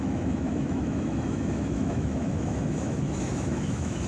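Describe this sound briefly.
Freight train's autorack and tank cars rolling past.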